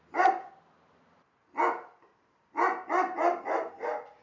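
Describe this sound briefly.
Dog barking in short runs of quick barks and single barks with pauses between them: a recorded dog-bark alarm signalling that a countdown timer has run out.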